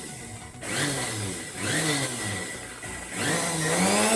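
A Sujata mixer grinder run in short pulses: the motor speeds up and slows down about three times, and the last and longest pulse comes near the end. It is whipping egg white and sunflower oil into mayonnaise as the mix thickens.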